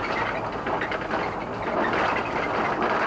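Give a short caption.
Interior of a SOR NB 12 city bus in motion.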